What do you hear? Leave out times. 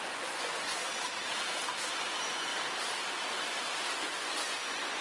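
Automatic detergent packaging line running: a steady, loud machine din of hiss and rattle.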